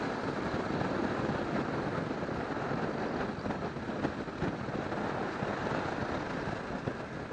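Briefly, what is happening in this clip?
Steady wind rush and motorcycle running noise on a handlebar-mounted camera's microphone while riding along at an even speed.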